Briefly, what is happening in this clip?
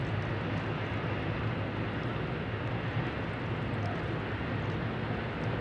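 Low diesel engine hum of an inland cargo ship passing on the river, growing steadily louder as it comes closer, over a steady background rumble that includes the distant container freight train.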